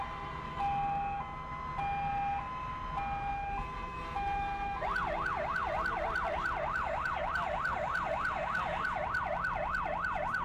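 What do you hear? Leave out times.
Convoy escort siren heard from inside a vehicle cab.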